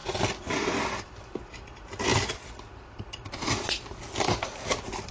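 Cardboard box being opened by hand: scraping and rustling of cardboard flaps, with two sharp knocks about three and a half and four and a half seconds in.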